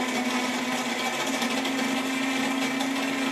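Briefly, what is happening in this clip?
Countertop blender crushing ice with rum, syrup and lime juice for a frozen daiquiri.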